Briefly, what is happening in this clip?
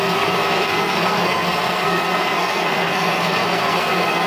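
Mini lathe running steadily with a whine, its tool bit turning down the outside diameter of a 6061 aluminium pulley blank held on an arbor.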